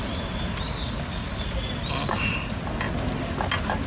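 A wooden spoon scraping and knocking against a pot as a stiff mass of ugali is worked out onto a plate, with a few sharp knocks near the end, over a steady low rumble.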